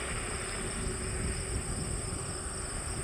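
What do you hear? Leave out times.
Steady, high-pitched chorus of crickets and other insects, continuous throughout, over a low uneven rumble.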